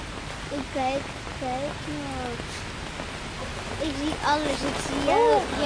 Van der Helstplein, Amsterdam, Nederland - Onder de paraplu/ Underneath the umbrella
(description in English below)
Door de harde regen was het erg rustig op straat, des te mooier klonk het getik van de regen onder de parasol waar we moesten schuilen.
Because of the hard rain it was very quiet on the streets, the better the sound of the ticking rain underneath the umbrella where we had to take shelter.